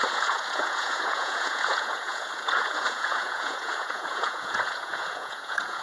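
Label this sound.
water splashing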